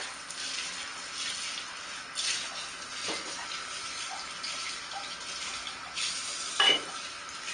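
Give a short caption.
Tap water running steadily, with dishes and cutlery clinking now and then.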